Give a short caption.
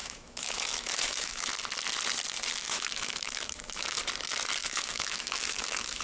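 Bubble wrap and plastic packaging crinkling and rustling as it is handled and unwrapped by hand.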